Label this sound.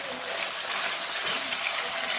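frying meat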